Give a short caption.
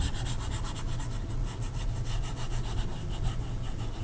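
Tablet stylus rubbing and scratching across a drawing tablet's surface in many quick, quiet strokes while colouring in an area.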